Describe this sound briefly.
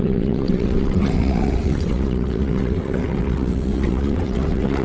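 Wind buffeting the microphone with a steady low rumble, over a constant faint hum.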